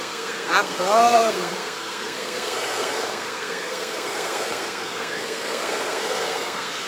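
Handheld hair dryer fitted with a diffuser, running steadily: an even rushing blow with a faint hum.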